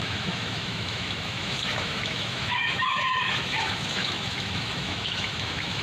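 A rooster crows once in the background, about three seconds in, over a steady faint low hum.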